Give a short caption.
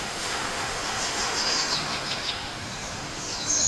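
Nature ambience.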